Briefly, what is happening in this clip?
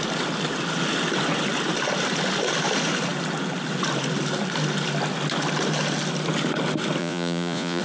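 Steady wind and water noise with scattered light clicks.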